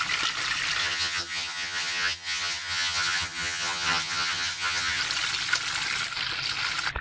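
Daing na queenfish (vinegar-marinated fish) frying in hot oil in a pan, with a steady, dense sizzle and crackle.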